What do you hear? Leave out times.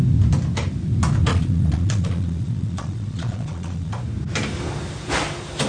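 Typing on a laptop keyboard: irregular key clicks over a low, steady rumble.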